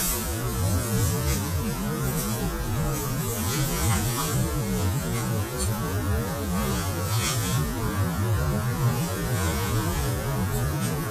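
A low, steady rumbling hum with a faint hiss above it.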